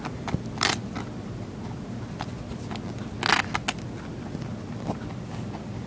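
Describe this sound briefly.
A rabbit biting and crunching on a piece of toast.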